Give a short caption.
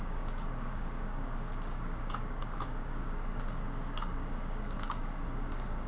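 Computer keyboard and mouse being worked while modelling in SketchUp.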